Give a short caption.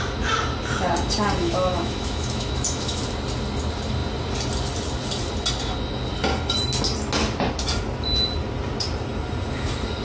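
Wooden chopstick stirring and knocking against a nonstick wok of heating oil and soy sauce, a few sharp taps.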